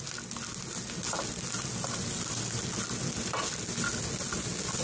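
Grated coconut, cashews and raisins sizzling in hot ghee in a pan as a plastic spatula stirs them, with a couple of sharp clicks of the spatula against the pan.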